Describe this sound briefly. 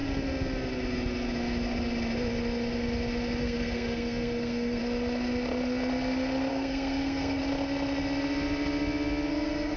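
Kawasaki ZX-10R's inline-four engine running at high revs in third gear, heard onboard.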